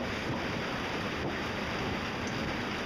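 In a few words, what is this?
hand handling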